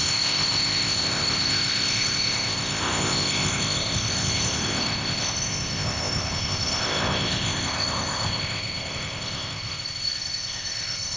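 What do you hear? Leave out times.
Freight train of tank wagons rolling past, with a steady rumble of wheels on the rails.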